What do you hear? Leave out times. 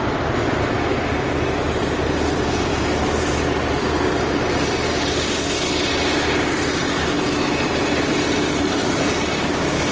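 Norfolk Southern diesel locomotives, including an EMD SD80MAC, pulling a freight train past with a steady engine drone and wheel-on-rail noise.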